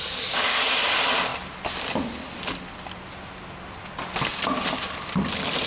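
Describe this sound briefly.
Vertical granule filling and packing machine running through its bag-making cycle: repeated clicks and knocks from its sealing and cutting mechanism.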